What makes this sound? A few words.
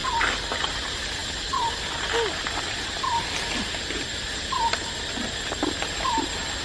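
animal call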